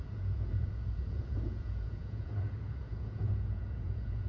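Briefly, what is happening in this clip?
Running noise heard inside an unpowered JR West 321 series trailer car (Saha 321): a steady low rumble of wheels on rail, with occasional short knocks.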